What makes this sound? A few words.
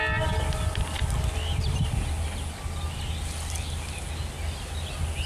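train horn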